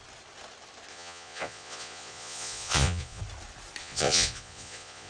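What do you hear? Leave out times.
Doors and latches of a small camper trailer's cupboards and fridge being opened and shut.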